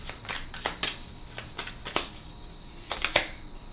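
A deck of tarot cards being shuffled in the hands: a run of irregular, crisp card clicks and slaps.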